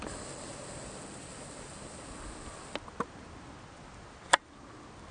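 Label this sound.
camcorder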